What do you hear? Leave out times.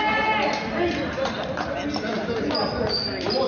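Youth basketball game in a gym: a basketball bouncing on the hardwood floor amid players' and spectators' voices, echoing through the hall.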